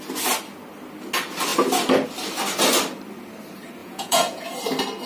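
Steel kitchenware and a pot lid clattering and clinking in a run of short knocks, loudest right at the start, as a steel lid is handled and set on an aluminium cooking pot.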